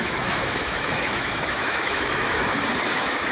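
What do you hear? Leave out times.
Isuzu D-Max AT35 pickup wading slowly through a muddy pool: water sloshing and splashing around its tyres in a steady rush.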